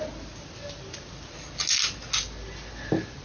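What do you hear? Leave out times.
Small metal parts of a baitcasting fishing reel clicking as its drag parts and washers are worked loose by hand.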